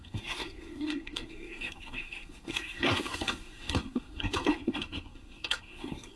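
Propane detector unit being handled and pushed into its wall cutout: scattered light clicks and taps, with a sharper knock about three seconds in.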